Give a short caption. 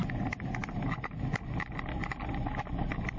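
Ultralight trike's pusher engine and propeller running steadily at low power on the landing approach.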